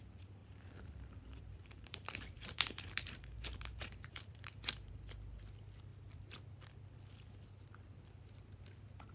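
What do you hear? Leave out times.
Pink glitter slime being squeezed from its tub and kneaded by hand, giving sticky crackling and popping clicks.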